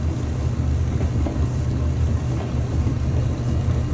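1953 Hobart 20-quart stand mixer running under load as it kneads pizza dough, a steady low motor-and-gear hum with an even mechanical rumble over it.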